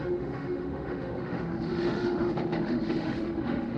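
Aerial ropeway cable car cabin running along its cable into the station: a steady mechanical hum with a few short clicks.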